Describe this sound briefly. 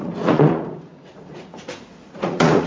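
Thin 6 mm plywood panel sliding and scraping against the chipboard sides of kitchen base cabinets as it is pushed down into place, in three bouts.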